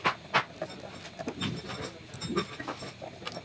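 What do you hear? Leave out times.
Scattered clicks and knocks from a plywood CNC machine table being pushed by hand on its rails.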